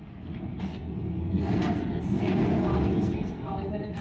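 A passing vehicle's rumble that swells to its loudest about two and a half seconds in and fades again.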